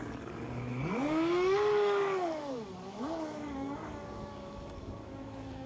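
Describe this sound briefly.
Joysway Rocket V2 RC speedboat's brushless electric motor whining at speed.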